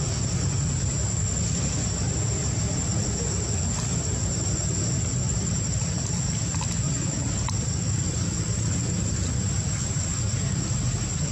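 Insects keep up a steady, high-pitched drone over a low steady rumble, with one sharp click about seven and a half seconds in. The sound drops out briefly to silence near the end.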